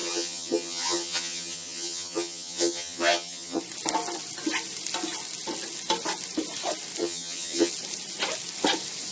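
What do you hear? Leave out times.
Carrot strips, onion and garlic frying in a pan, sizzling steadily, with a spatula scraping and tapping against the pan as they are stirred.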